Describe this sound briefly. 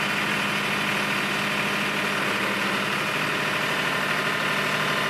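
John Deere loader tractor's engine running steadily under load as it pushes a small tractor.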